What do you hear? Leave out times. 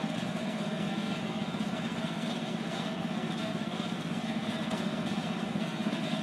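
Engine of a truck-mounted hydroseeder running steadily at constant speed while slurry is sprayed onto the slope.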